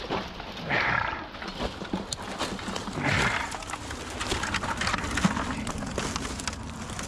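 Dry brush and twigs crackling and snapping as a person climbs a steep, overgrown bank, with two heavy, breathy exhalations, about half a second in and again about three seconds in.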